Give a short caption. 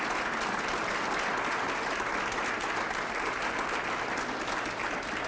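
An audience applauding, many hands clapping in a dense, steady stream. The applause keeps going throughout.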